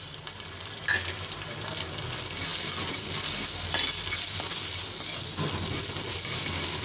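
Grated ginger and ground black pepper sizzling in hot ghee in a pan, stirred with a wooden spatula. The sizzle grows louder about two and a half seconds in, with a couple of spatula scrapes before it.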